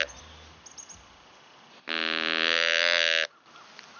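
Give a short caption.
A hand-held deer call blown by mouth.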